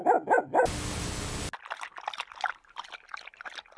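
A dog barking rapidly, cut off under a second in by a brief, even burst of hiss-like noise; then soft, irregular water trickling and lapping, as of a dog drinking from a toilet bowl.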